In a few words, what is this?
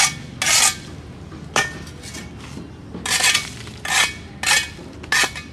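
dustpan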